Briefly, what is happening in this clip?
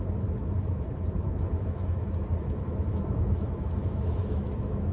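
Car cabin noise while driving: a steady low engine and road rumble at an even pace.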